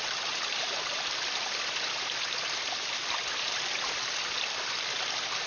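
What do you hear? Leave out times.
Creek water rushing over rocks.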